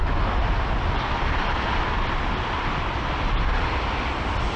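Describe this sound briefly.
Distant jet engines of an Airbus A300 freighter rolling along the runway.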